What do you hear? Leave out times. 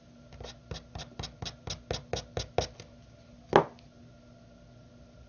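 Irregular run of short, sharp clicks and scratches as a craft knife tip picks at the surface of hot-press watercolor paper, with hands handling the card.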